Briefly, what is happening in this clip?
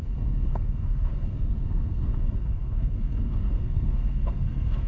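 Car driving slowly, a steady low rumble of engine and tyres on the road.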